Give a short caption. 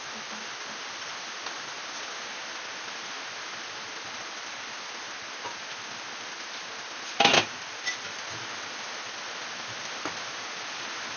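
Steady hiss of background noise, broken by a few sharp knocks and clicks of steel fence parts being handled on a wooden workbench.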